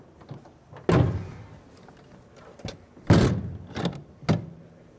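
Rear lift door of a LEER aluminum truck cap being slammed shut: two sharp bangs about two seconds apart, the second the louder, followed by a couple of lighter clunks from the latch handle.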